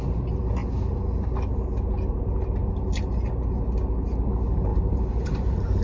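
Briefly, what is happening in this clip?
Steady low hum of a car's idling engine, heard inside the cabin, with a few short clicks and chewing noises from eating.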